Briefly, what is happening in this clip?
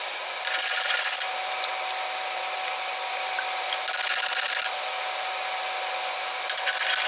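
Glass Erlenmeyer flask being swirled on a hot plate.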